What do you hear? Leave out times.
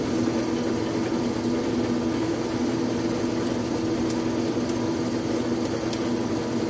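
Combine harvester running steadily while harvesting wheat, heard from inside the cab: a constant mechanical hum with a few steady engine tones.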